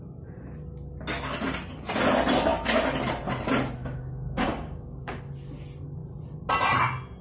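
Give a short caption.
Metal pots, lids and serving spoons clinking and knocking as food is dished out and cookware is handled on a kitchen counter, in scattered sudden clanks.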